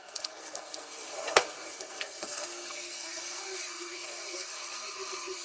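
Kitchen faucet running into a stainless steel sink, with a sharp knock about one and a half seconds in and a smaller one about a second later. A steady hum sets in soon after and carries on under the water.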